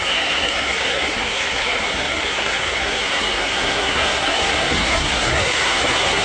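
JR 205 electric commuter train rolling in beside the platform through heavy rain. The rain's steady hiss runs throughout, and the train's rumble grows louder over the last few seconds as it draws close.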